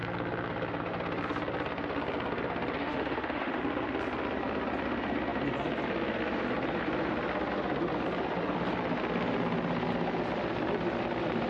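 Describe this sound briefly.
Helicopter flying past overhead, its rotor and engine noise steady and loud.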